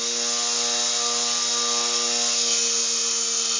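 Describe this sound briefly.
Belt grinder running steadily with an even hum, its belt mostly running free of the work.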